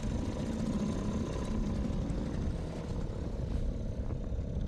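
Small outboard motor running steadily under way, pushing a small boat through a light chop, with wind buffeting the microphone.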